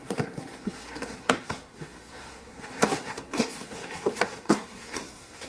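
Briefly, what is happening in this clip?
Cardboard being handled and folded by hand, a small meal-kit ingredient box being worked shut, giving scattered taps, scrapes and rustles.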